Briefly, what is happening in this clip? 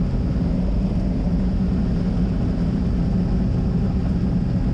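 Small single-engine propeller plane's engine and propeller running, heard from inside the cabin as a loud, steady drone.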